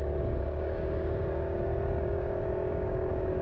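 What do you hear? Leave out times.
Motorcycle engine accelerating along the road, with wind noise on the microphone.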